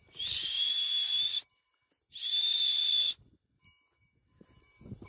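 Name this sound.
whistle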